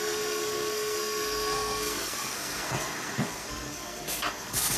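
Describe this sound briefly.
Milling machine spindle running with a steady whine as it cuts an aluminium part under flood coolant.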